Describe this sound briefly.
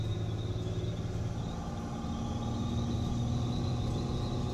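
2021 Peterbilt 337 truck's PACCAR diesel engine running steadily at about 2000 rpm under way, heard from inside the cab as a loud low drone with a faint high whine above it.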